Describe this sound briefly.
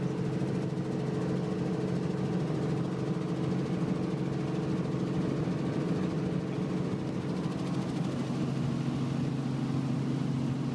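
Helicopter engine and rotors running in flight, heard from inside the cabin.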